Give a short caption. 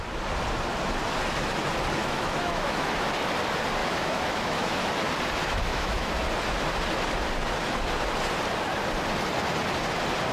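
Small surf breaking and washing up a sandy beach, a steady rushing wash of water, with low wind rumble on the microphone now and then.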